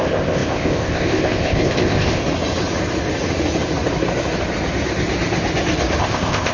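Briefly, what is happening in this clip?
Mixed freight train of flatcars, tank cars and autoracks rolling steadily past on the rails, steel wheels running over the track with a loud, even rumble.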